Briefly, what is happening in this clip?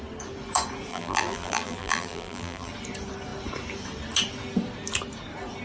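Light clinks of a metal spoon against a glass espresso cup while the espresso is stirred: about seven sharp taps, scattered and irregular.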